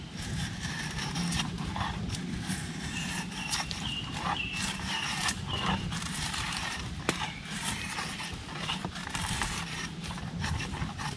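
A bushcraft knife pulled two-handed along a branch like a drawknife, shaving off wood in repeated short scraping strokes with small clicks and snaps.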